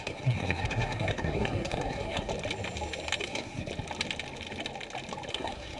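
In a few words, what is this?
underwater water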